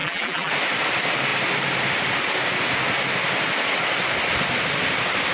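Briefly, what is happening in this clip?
Heavy rain pouring down onto a paved street, a steady, even hiss.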